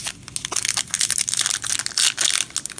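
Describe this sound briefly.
Foil wrapper of a trading-card pack crinkling and tearing as it is ripped open: a couple of single clicks.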